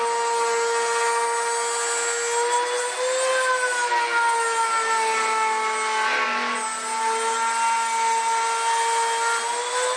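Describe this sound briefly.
Hand-held router running at high speed, its bit cutting an inspection hole in aluminum wing skin as it is guided around a template.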